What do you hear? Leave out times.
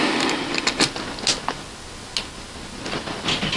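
Brass puzzle padlock and its key rattling and clicking as they are handled and worked in the hands.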